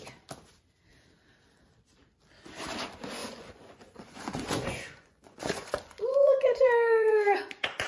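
Rustling and crinkling of a rolled diamond-painting canvas and its plastic cover film as it is unrolled by hand. About six and a half seconds in comes a loud, high-pitched voice sound lasting about a second and falling slightly, then a quick run of clicks.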